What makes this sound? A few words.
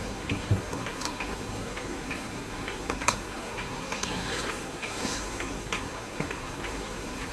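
ticking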